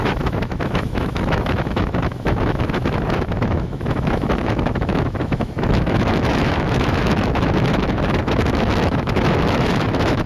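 Wind buffeting the microphone aboard a moving boat at sea, over the rush of water and the boat's running noise, a little fuller from about five and a half seconds in.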